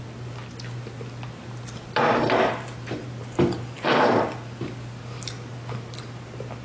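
Tableware knocking on a table: a few sharp knocks and a short clatter, loudest about halfway through, with faint handling sounds between them.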